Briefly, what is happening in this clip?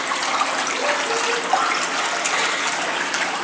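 Steady rush of water pouring from a plunge pool's water feature.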